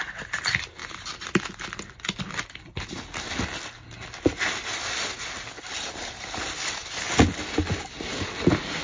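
Paper envelopes and packaging being handled: crinkling and rustling with small irregular taps and clicks, the rustling growing denser about halfway through.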